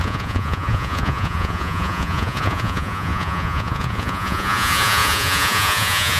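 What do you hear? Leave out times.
Road and wind noise of a car at highway speed, heard from inside the car.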